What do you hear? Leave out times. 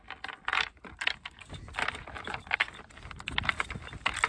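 Steel anchor chain clattering link on link as it is hauled by hand out of a boat's chain locker and piled on the fibreglass deck hatch.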